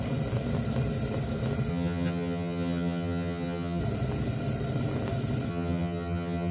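Steady low hum and hiss in a kitchen where both burners of a two-burner gas stove are lit, with a faint click about two seconds in.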